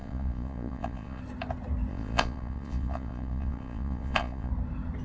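Scattered small clicks and ticks of a screwdriver working the mounting screws of a Darkflash Tracer DT240 liquid cooler's pump block onto its CPU bracket, about six ticks at uneven intervals over a steady low hum.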